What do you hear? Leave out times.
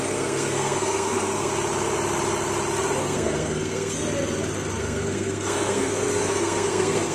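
Diesel inline injection pump driven on a Sehmi test bench, running steadily with a high hiss.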